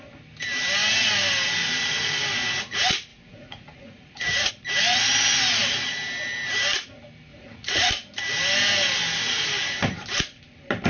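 Cordless drill boring M4 clearance holes through a Lexan (polycarbonate) panel through a drill template, in three runs of about two seconds each with a steady high whine. Short knocks come between the runs.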